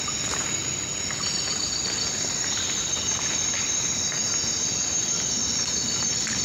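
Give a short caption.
Steady high-pitched chorus of insects trilling in several layered pitches, with a fast pulsing texture, over a light trickle of shallow water running across gravel and a few faint clicks.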